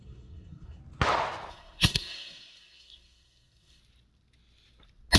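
Shotgun shots fired at a swamp rabbit: three blasts, a duller one about a second in, then two sharp, loud shots about two seconds in and near the end, each ringing out briefly.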